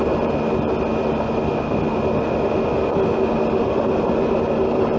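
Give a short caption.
Motorcycle engine running steadily at an even cruising pace, with continuous road and wind noise and a faint high steady whine above it.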